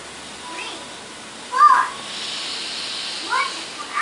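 Short high-pitched vocal calls: a loud one just before two seconds in and a fainter one near the end.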